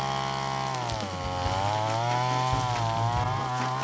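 Backpack brush cutter with a nylon cord head, its small engine running at high throttle. The pitch holds steady for about a second, then dips and wavers as the cord meets the grass.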